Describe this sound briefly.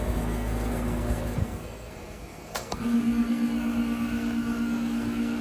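Outdoor air-conditioner condensing units running with a steady compressor hum and fan noise. After a short quieter gap, a Goodman condenser starts with a sharp click.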